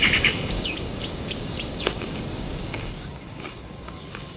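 Insects and birds: a fast pulsing insect trill that stops about half a second in, then a steady high insect whine that starts about two seconds in, with short bird chirps scattered through.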